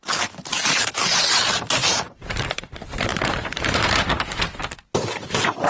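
Paper rustling and crinkling in irregular bursts with short pauses: a letter being opened and unfolded.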